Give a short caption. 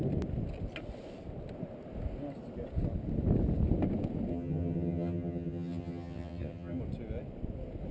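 Wind buffeting the microphone on an open boat at sea, a low rumble that rises and falls in gusts, with a few faint knocks.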